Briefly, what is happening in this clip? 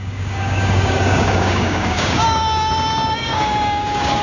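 A train passing close by at a level crossing.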